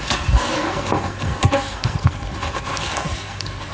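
Handling noise from a phone being moved around: scattered taps, knocks and a few low thumps.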